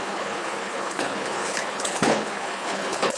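Steady electrical-sounding hum in the room, with three light metallic clicks about a second apart from hand tools working on an aluminium transmission valve body, the middle one the loudest.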